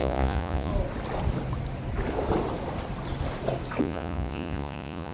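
Swimming pool water lapping and sloshing around swimmers, a low steady wash of water noise.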